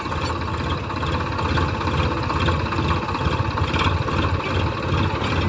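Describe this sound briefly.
Diesel tractor engine running steadily with a loaded sand trolley hitched on.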